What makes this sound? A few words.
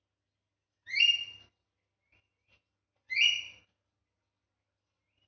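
myna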